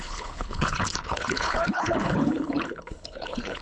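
Sea water splashing and gurgling around a GoPro in its waterproof housing as it moves through the surface and under water.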